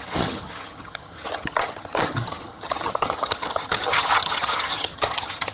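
Crinkling and tearing of plastic wrapping as a trading-card box and its packs are opened by hand, with a few sharp clicks and snaps along the way.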